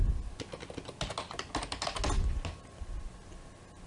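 Computer keyboard typing: a short run of quick keystrokes that stops about three seconds in.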